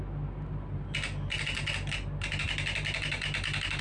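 Plastic ratchet of a Stand360 tablet stand clicking rapidly, a dozen or so clicks a second, as the tablet holder is turned by hand. The clicking comes in three runs starting about a second in, the last and longest lasting nearly two seconds.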